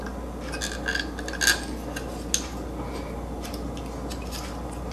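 Small RC helicopter parts being handled and fitted by hand: a few faint light clicks and rubs of hard plastic and metal, the sharpest about one and a half seconds in.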